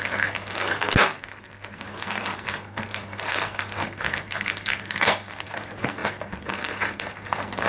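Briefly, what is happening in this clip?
Clear plastic wrapping crinkling and tearing as it is pulled by hand off a sticker-album starter pack, in irregular crackly handling noise.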